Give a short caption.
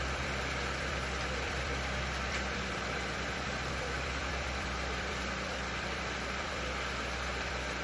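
A steady low mechanical hum with a few short sharp clicks.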